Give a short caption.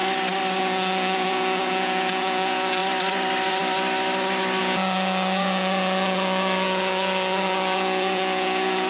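Two-stroke engine of a gas lawn edger running at high revs.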